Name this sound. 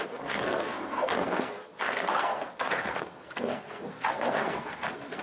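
scraping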